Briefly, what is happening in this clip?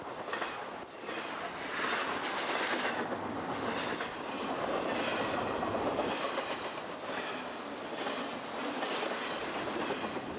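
Intermodal freight train of flatcars loaded with highway trailers rolling past close by, with steady wheel and rail noise and the clickety-clack of wheels over the rail joints.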